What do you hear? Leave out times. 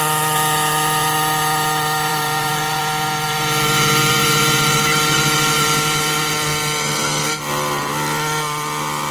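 Small outboard boat motor running at a steady speed and a steady pitch.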